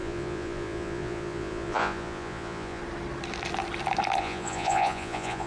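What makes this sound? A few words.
coffee dripping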